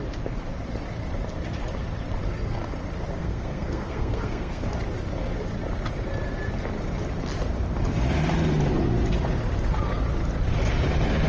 Rynek Kosciuszki, Bialystok, Poland - main square ambience 2